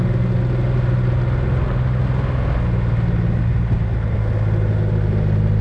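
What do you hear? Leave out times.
Engine of the mustering vehicle that carries the camera, running steadily while it drives across the paddock.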